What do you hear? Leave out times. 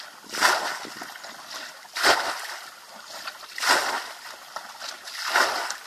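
Plastic bucket bailing muddy water from a shallow channel.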